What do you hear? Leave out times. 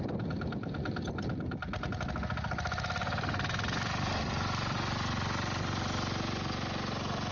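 Mini walk-behind tiller's engine running steadily while the machine pulls a plough.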